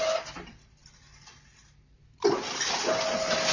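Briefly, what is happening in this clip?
Semi-automatic crimped wire mesh weaving machine running through its weaving cycle.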